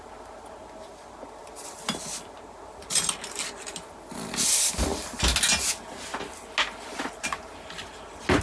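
Air rifle being handled and laid down on a rubber work mat: a series of irregular knocks and clunks, the loudest late on.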